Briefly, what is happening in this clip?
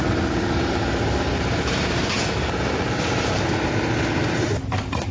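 Bakery work-room noise: a steady machine hum with now and then a sharp knock or clatter, about six in all.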